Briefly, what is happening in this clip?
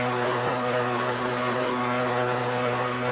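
Airboat engine and propeller running at speed.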